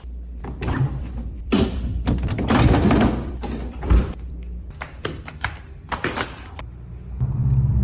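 Handling noises of a garden hose being taken down and its plastic quick-connect fittings pushed onto a tap: a string of clicks, knocks and rustles. A steady low hum starts near the end.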